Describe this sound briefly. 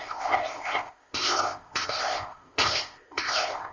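Fresh cream (malai) being stirred and scraped around a kadhai as it melts over the heat.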